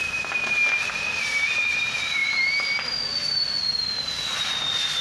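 Fireworks castle burning: its spinning firework frames hiss steadily with faint crackles. High whistling tones slide slowly in pitch, one falling over the first half and another rising about one and a half seconds in, then falling slowly.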